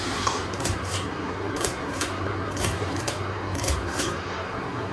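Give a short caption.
Ceiling fan running with a steady low hum, while about a dozen sharp clicks and ticks sound as its pull chain and glass light globe are handled.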